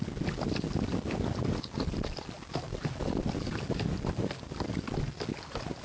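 Loud wind buffeting the microphone, with water slapping and knocking irregularly against a sit-on-top kayak.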